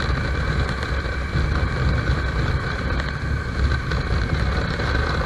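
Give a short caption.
Motorcycle engine heard from the rider's seat.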